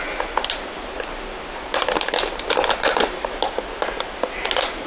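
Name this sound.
foil packet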